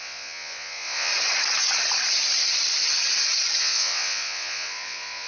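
Rushing hiss of water gushing and spraying from water-filled balloons burst under a car tyre, swelling about a second in and easing off near the end.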